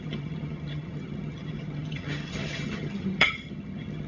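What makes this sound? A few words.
cutlery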